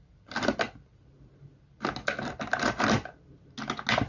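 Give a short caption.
Make-up items being handled and rummaged through.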